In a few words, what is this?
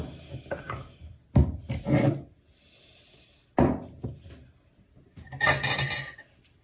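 hair brushing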